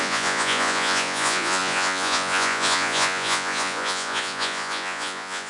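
Audience applauding, a dense patter of many clapping hands that fades away near the end.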